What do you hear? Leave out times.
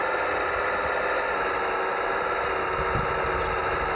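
Scale RC Case CX85 rail excavator running, a steady mechanical whine from its hydraulic pump and drives as the bucket curls and lifts.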